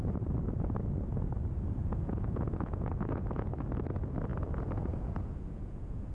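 Wind buffeting the microphone in flight under a paraglider: a loud, steady low rumble broken by many short, irregular crackles.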